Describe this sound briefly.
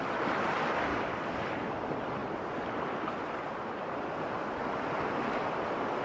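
Sea waves.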